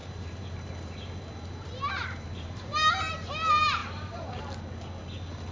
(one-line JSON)
{"title": "Jiaxing Park, Da’an Dist., Taipei City - in the Park", "date": "2015-07-30 17:22:00", "description": "The elderly and children, Bird calls, Traffic Sound, After the thunderstorm\nZoom H2n MS+XY", "latitude": "25.02", "longitude": "121.55", "altitude": "16", "timezone": "Asia/Taipei"}